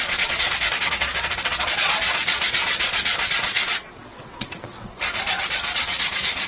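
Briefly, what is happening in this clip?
Sandpaper rubbed by hand along a thin wooden strip in quick back-and-forth strokes.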